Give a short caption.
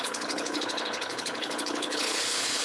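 Lapidary cabbing machine running, a crystal opal being ground on a wet 280-grit resin wheel: steady motor hum with a fine rapid ticking.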